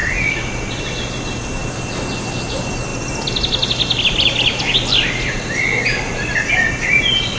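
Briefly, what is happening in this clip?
Several songbirds chirping and whistling.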